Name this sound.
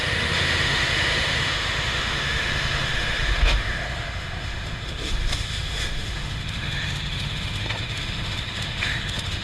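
ATV engine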